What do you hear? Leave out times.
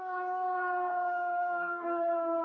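A drawn-out shouted parade command.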